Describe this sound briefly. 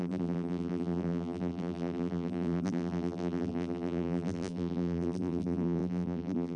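Tractor engine running steadily under load while ploughing, with occasional short knocks over the drone.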